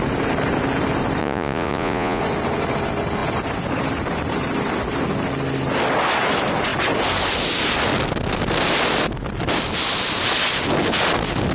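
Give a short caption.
Freefall wind rushing and buffeting over a skydiver's camera microphone.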